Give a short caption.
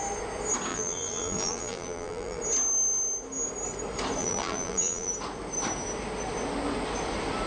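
Freight train of tank wagons rolling by, its wheels squealing high and on and off, with scattered clicks and knocks of the wheels over the rails.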